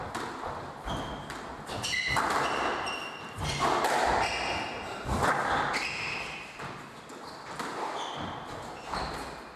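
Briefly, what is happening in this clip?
Squash rally: the ball is struck by rackets and smacks off the walls and floor in a long series of sharp thuds, echoing in the enclosed court. Short high squeaks of court shoes on the wooden floor come between the hits.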